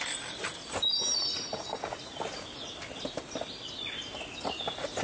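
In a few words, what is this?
birds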